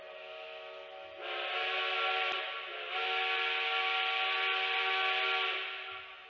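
Chime steam whistle of a K36 narrow-gauge 2-8-2 steam locomotive sounding a long chord as the train departs. It swells louder about one and a half seconds in, dips briefly halfway, then fades out near the end.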